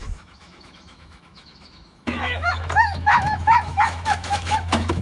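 A dog yipping and whining in quick, high-pitched calls, several a second, starting suddenly about two seconds in, with sharper barks near the end, over a steady low hum.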